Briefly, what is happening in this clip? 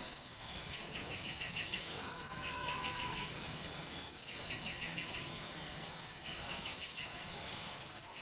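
Insects calling outdoors.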